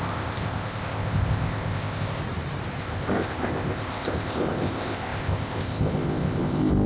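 Steady rain during a thunderstorm, with a low rumble of thunder that swells louder near the end.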